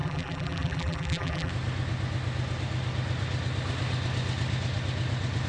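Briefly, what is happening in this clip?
Norfolk Southern diesel freight locomotives running with a steady low engine drone, growing slightly louder as the train approaches and passes close by.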